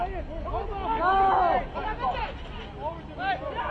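Men's voices shouting short calls of "on!" during open play, with overlapping chatter.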